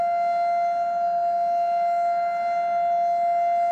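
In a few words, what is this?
warning siren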